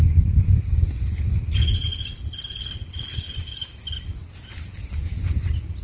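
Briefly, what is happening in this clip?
A steady drone of insects.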